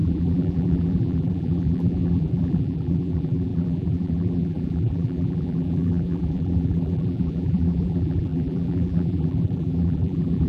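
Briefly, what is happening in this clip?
Airliner cabin noise on landing approach: a loud, steady low rumble of the jet engines and rushing air, heard from a window seat with the wing flaps extended.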